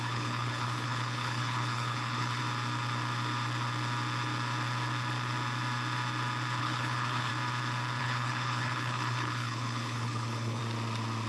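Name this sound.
vehicle engine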